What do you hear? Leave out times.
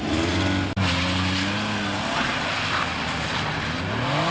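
Car engines revving up and down again and again as cars accelerate, brake and turn hard around the cones of a motorkhana test.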